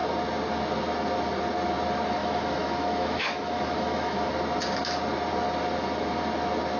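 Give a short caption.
Metal tools and parts clinking and knocking as they are handled and set down on a steel machine table.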